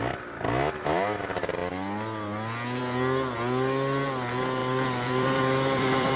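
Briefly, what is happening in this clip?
A small petrol engine.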